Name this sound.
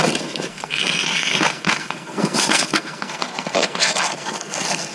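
gear handling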